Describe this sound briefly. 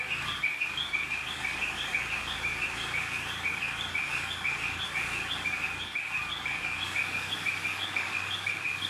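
Diesel engine of an Escorts Hydra 14 mobile crane running.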